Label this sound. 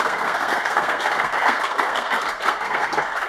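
applause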